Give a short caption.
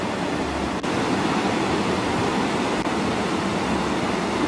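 Mountain stream rushing over rocks: a steady hiss of flowing water that jumps abruptly louder or softer several times.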